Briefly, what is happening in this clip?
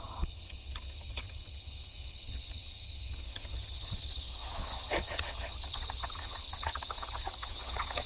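Steady high-pitched drone of an evening insect chorus in the woods.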